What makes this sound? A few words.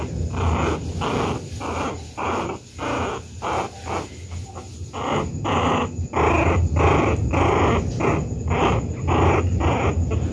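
puppy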